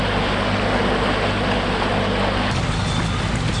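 Bass boat's outboard motor running slowly with a steady low hum and water wash, changing abruptly to a rougher low rumble near the end.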